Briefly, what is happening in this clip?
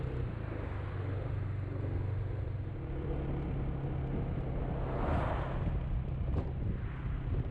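Motor scooter engine running steadily on the move, its low pitch stepping up and down with speed, with road and wind noise.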